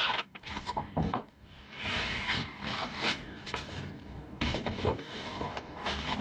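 Soft, irregular rustling and scraping of paper as the pages of a paper calendar are handled and turned.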